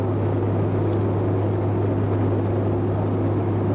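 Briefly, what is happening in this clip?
Steady cabin drone of a Bombardier CRJ-700 in flight: its rear-mounted General Electric CF34 turbofans and the airflow over the fuselage, heard inside the cabin, with a strong low hum.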